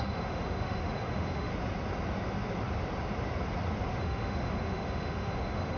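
Steady low rumble of idling engines heard from inside a stationary car's cabin.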